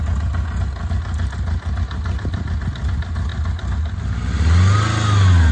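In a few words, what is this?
motorcycle engine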